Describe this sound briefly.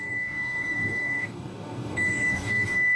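Kitchen timer sounding a long, steady high beep, a short pause.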